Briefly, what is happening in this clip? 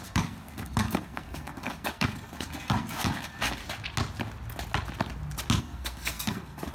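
Basketball dribbled on an asphalt driveway.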